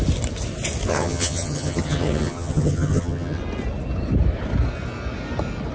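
A horse close by, moving about with a few irregular hoof thuds, the clearest about two-thirds of the way through, over a low steady rumble.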